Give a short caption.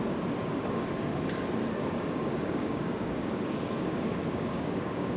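Escalator running steadily while being ridden up: a continuous mechanical rumble and hiss with a faint steady whine, with no pauses or knocks.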